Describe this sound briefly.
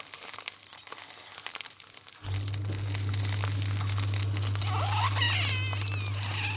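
Sausages sizzling and crackling on a hot barbecue grill, with a few brief high-pitched squeals among the crackle.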